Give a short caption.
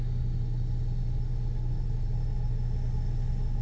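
Hamm 3520 padfoot roller compactor's Deutz six-cylinder turbo-diesel running steadily under working load, a continuous low drone.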